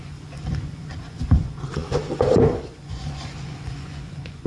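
Scattered light clicks and knocks from hands working a recoil starter housing and its new rope, with a louder knock about two and a half seconds in.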